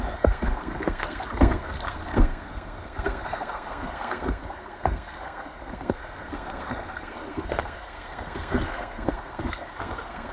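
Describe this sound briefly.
Fast river current rushing around an inflatable kayak, a steady hiss of moving water.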